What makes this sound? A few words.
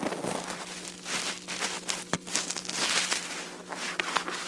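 handling noise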